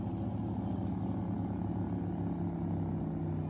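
Water ski racing boat engines running hard as the boats tow skiers past, a steady engine drone whose pitch shifts slightly about the start and then holds.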